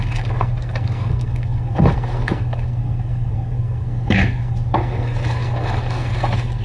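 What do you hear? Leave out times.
Clear plastic packaging crinkling as new metal winch solenoids are unwrapped, with five sharp knocks as they are set down on a workbench, over a steady low hum.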